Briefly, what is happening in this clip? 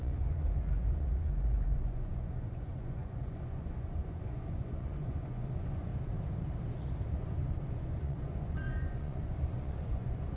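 Truck engine and road noise heard while driving.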